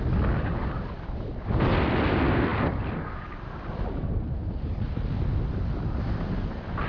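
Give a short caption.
Airflow from paraglider flight buffeting the microphone as a steady wind rush.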